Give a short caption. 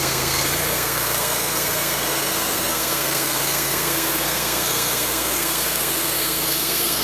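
Portable bandsaw sawmill's engine running steadily.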